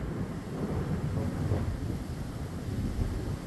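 Strong gusting wind with heavy rain from a tropical storm, a dense low rumble rising and falling with the gusts. It fades out near the end.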